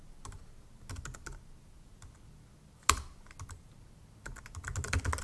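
Typing on a computer keyboard: irregular key clicks, sparse in the middle, with one sharper, louder click about three seconds in and a quicker run of clicks near the end.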